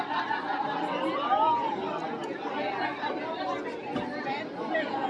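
Outdoor crowd chatter: many people talking at once, several voices overlapping.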